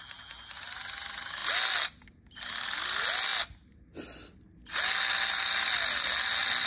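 Hyper Tough 12 V cordless 3/8-inch ratchet running free with no socket, driven by its variable-speed trigger. It starts slow as separate clicks that quicken as the trigger is pressed further, then runs at full speed in several short bursts with the motor whining up at each start, the last held for about three seconds.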